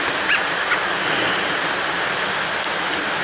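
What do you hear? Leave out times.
Cedar waxwings giving thin, very high-pitched whistled calls several times, mixed with a few short, sharp lower-pitched chirps, over a faint steady hiss.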